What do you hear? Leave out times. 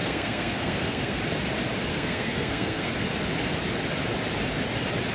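A waterfall's steady rushing, even and unbroken.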